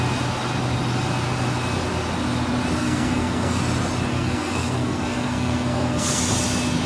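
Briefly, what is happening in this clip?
Liebherr R 976 crawler excavator working: its diesel engine runs with a steady low drone under hydraulic load as it swings and digs. A short hiss comes late on.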